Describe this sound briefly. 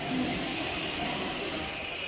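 A CNC router running with a steady hiss.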